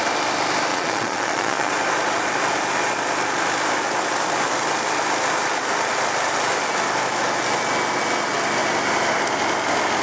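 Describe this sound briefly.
Honda VTX 1300's V-twin engine running steadily as the motorcycle rides along, under a steady rush of wind noise.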